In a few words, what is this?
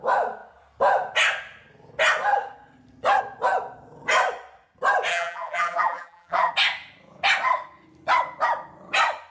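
dog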